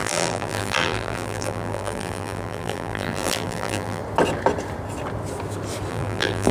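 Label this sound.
power tool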